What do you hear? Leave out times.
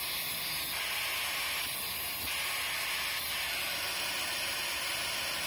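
Angle grinder grinding a repaired steel dough hook from a dough mixer. It makes a steady high-pitched noise that brightens in stretches as the disc bears on the metal.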